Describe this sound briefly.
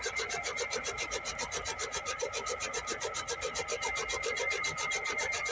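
Tractor-driven toka (flywheel chaff cutter) running, its blades chopping green fodder as it is fed in, in a fast, even rhythm with a steady whine underneath.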